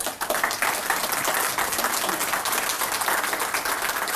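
Audience applauding, a roomful of people clapping steadily, starting at once and beginning to fade near the end.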